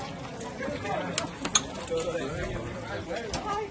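Indistinct voices of people talking in the background, with a few sharp clicks or knocks in the middle.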